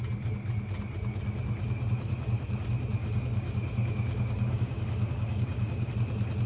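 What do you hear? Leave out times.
Beko front-loading washing machine spinning an unbalanced load with its door open: a steady low hum.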